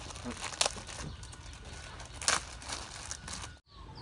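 Plastic wrapper of a pack of rice paper crinkling and crackling as it is handled, with two sharp louder crackles, one about a second in and one past the middle.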